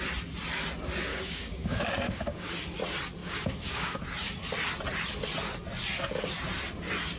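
Damp cloth rubbed back and forth over ceramic floor tiles in quick, even strokes, about two to three a second, with a single sharp click about halfway through.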